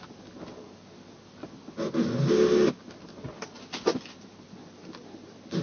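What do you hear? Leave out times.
Cordless drill motor run in four short bursts, spinning a clamped nail to wind wire into tight spiral coils, one burst per coil.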